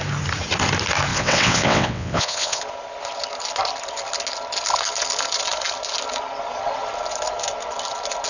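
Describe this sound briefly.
Plastic packaging crinkling and tearing in irregular bursts as hands open a plastic courier mailer and handle the clear plastic bag inside.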